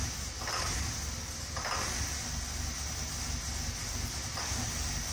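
1984 Corvette's 350 cubic-inch Cross-Fire Injection small-block V8 running on starting fluid sprayed into the throttle body, with no fuel pump hooked up, a sign that the ignition now makes spark. It runs steadily with a few uneven surges, then stops suddenly near the end.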